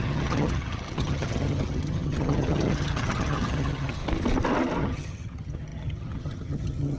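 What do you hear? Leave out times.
Mountain bike descending a dry, rocky dirt singletrack at speed: wind buffeting the camera's microphone over the rumble of tyres on dirt, with frequent knocks and rattles from the bike as it hits bumps.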